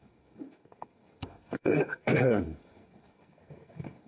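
A man clearing his throat twice in quick succession, loud and pitched, about two seconds in, just after a short sharp click.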